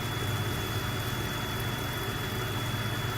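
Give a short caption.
Steady low electrical hum of running aquarium equipment.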